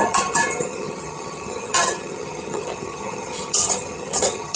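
A steel bowl knocks against a steel kadhai as it is emptied: a quick run of metal clinks, then a single knock about two seconds in and a few more clinks near the end.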